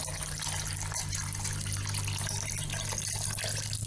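A thin stream of water pouring into a large pot of red wine and chopped vegetables, splashing and trickling as the liquid is topped up. A low steady hum runs beneath it.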